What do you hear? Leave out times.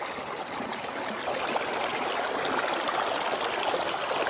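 Shallow rocky creek running, with water rushing and splashing over stones in a small cascade.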